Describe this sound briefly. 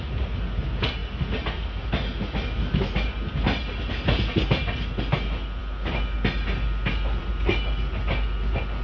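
Passenger train running out of a station, heard from an open coach doorway: a steady rumble of wheels on the track with frequent clicks and clacks over the rail joints.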